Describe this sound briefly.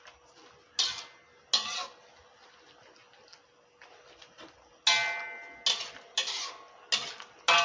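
Spatula striking and scraping a metal wok while stir-frying pork skin and mustard greens, each strike ringing briefly.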